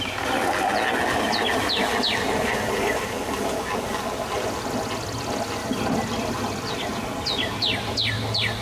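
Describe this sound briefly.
Outdoor ambience of birds and insects: groups of short, quick falling chirps and trills repeat several times over a faint steady background.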